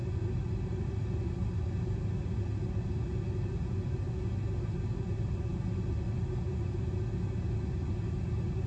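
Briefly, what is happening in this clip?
Steady low rumble of an airliner's engines and rushing air, heard inside the passenger cabin during the climb after takeoff.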